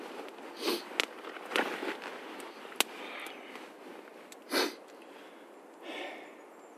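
Small wood campfire crackling, with several sharp single pops a few seconds apart and a few short puffs of noise over a faint steady hiss.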